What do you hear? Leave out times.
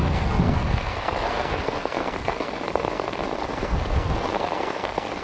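Heavy rain falling steadily.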